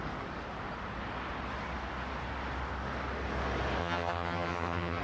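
Outdoor ambient noise: a steady hiss with a low rumble that swells from about one and a half seconds in and eases just before the end.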